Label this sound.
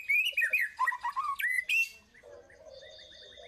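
shama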